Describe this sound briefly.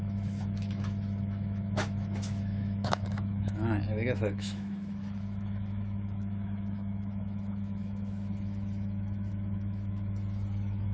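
A steady low mains hum from workshop equipment at the dip tank, with scattered light clicks and knocks from handling.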